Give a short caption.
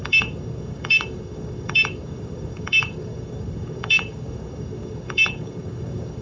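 Key-press beeps from a Garmin GPSMAP 66st handheld GPS as its map is zoomed in one step at a time: about ten short, high beeps.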